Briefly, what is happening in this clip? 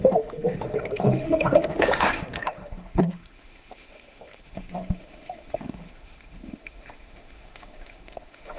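Water sloshing and gurgling.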